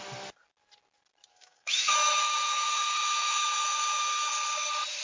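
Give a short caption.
Band saw running and cutting through a thick block of wood.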